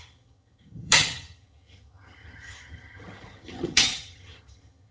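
Steel-framed glass loft door being worked by hand at its top and bottom bolts: three sharp knocks, one right at the start, one about a second in and one about four seconds in, with a faint scraping between the second and third.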